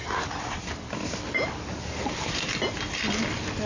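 A murmured 'mm-hmm' at the start, then a few scattered light clicks and knocks over quiet background hiss.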